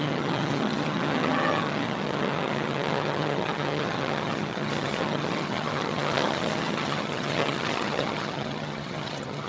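Wind buffeting the microphone and water rushing and splashing along the hull of a sailboat under way in a swell, with a brief high-pitched tone about one and a half seconds in.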